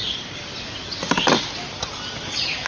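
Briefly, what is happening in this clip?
A bamboo shoot being prepared by hand: dry husk sheaths rustling and tearing.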